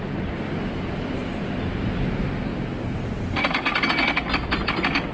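Steady low rumble of a narrowboat's engine running in a lock. About three seconds in, a rapid burst of clicking lasting about two seconds.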